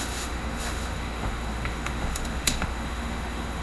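A few small, sharp clicks and light taps from handling objects, bunched between about one and a half and three seconds in, over a steady low hum.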